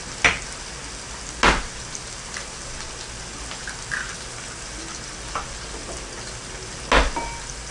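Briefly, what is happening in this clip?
Chinese sausage and onions frying faintly in a pan while eggs are cracked one after another: about six sharp cracks spread through.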